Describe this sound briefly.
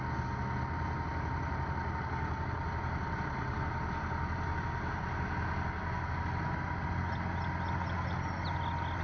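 Diesel engine of a loaded tractor-trailer log truck pulling slowly off a barge.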